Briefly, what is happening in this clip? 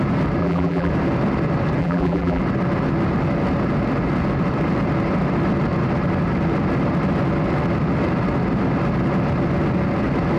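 Loud, steady jet engine and airflow noise inside the cabin of a Boeing 747-400 on approach with its flaps extended, with a few steady hum tones under the rush.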